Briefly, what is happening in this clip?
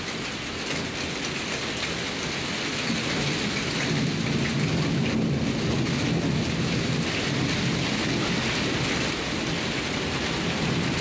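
Heavy downpour falling steadily.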